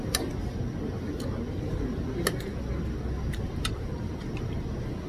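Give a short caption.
Metal spoon clicking against a plate while eating fried rice: a dozen or so light, irregular clicks over a steady low background hum.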